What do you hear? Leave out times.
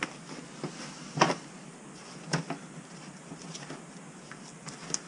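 Hands handling and flexing work gloves: scattered faint rustles and sharp little clicks and taps.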